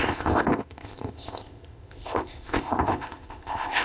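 Pages of a board-game rule book being flipped by hand: several soft paper flaps and rustles, a cluster at the start and a few more spread through the rest.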